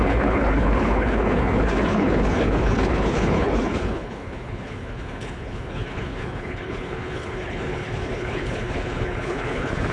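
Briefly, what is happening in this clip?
Preserved CIÉ 141 class diesel-electric locomotives B141 and B142 running, their EMD two-stroke engines working as they move, across several clips joined by abrupt cuts.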